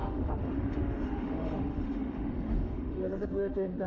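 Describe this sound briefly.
Wind rushing over the microphone while riding an e-bike along a paved path.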